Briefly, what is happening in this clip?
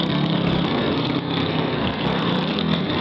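Kawasaki KFX450R quad's single-cylinder four-stroke engine pulling the machine along a trail.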